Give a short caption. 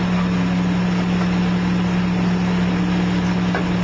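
A steady low drone of constant pitch over a wash of wind and water noise.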